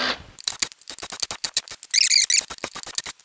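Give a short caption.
Hilti SID 6-22 cordless impact driver backing 2-inch screws out of a wooden post: a quick, irregular run of short clicks with several louder bursts.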